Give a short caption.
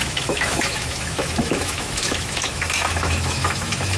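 Food frying in hot oil in a Winco countertop electric deep fryer: a steady sizzle with many scattered crackles and pops.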